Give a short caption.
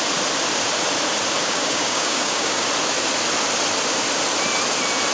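Fast, shallow river rushing over rocks in rapids: a steady, unbroken wash of water noise.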